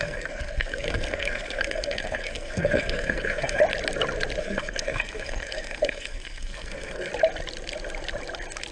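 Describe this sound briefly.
Water heard through a GoPro's underwater housing while snorkeling over a shallow reef: a muffled, steady wash with scattered clicks.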